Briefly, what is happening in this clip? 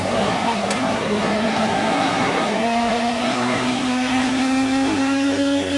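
Lola T292 sports-racing car's engine heard from the cockpit at racing speed.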